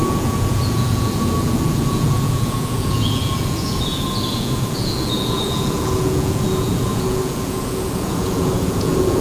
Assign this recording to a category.
Soundscapes > Nature